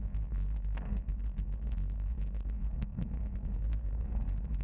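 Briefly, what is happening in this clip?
Steady low rumble of wind buffeting the microphone of a handlebar-mounted camera on a moving bicycle, mixed with road and tyre vibration, with a few faint clicks.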